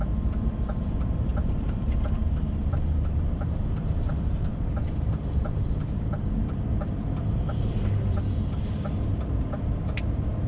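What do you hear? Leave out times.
DAF XF 530 truck running downhill, heard from inside the cab: a steady low engine and road rumble.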